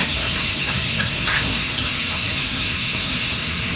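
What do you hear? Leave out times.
Steady chorus of crickets or similar insects trilling high and fast, with a few light knocks and clicks scattered through it.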